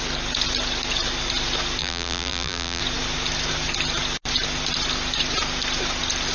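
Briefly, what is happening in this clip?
Male lion lapping water.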